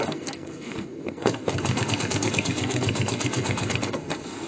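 Industrial sewing machine stitching a seam in car-seat upholstery fabric: a rapid, even clatter of needle strokes that dips briefly about a second in and cuts off at the end.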